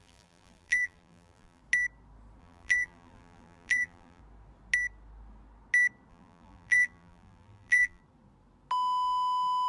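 Workout countdown timer beeping: short high beeps once a second, nine of them, then one longer, lower beep about a second long near the end that signals the start of the workout.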